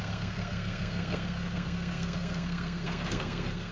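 Off-road 4x4's engine running steadily at low revs as the truck crawls over rocks and down a steep, rough slope.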